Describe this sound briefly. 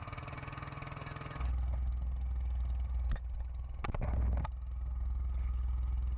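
Small wooden fishing boat's engine running steadily while underway, with water rushing along the hull.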